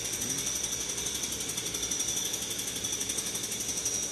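A steady mechanical rattle pulsing rapidly and evenly, with a steady high-pitched whine over it.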